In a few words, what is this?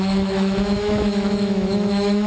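quadcopter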